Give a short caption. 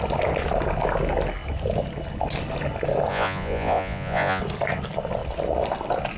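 Thick chicken dalca curry simmering in a pot: a faint bubbling with many small pops and the odd sharper tick.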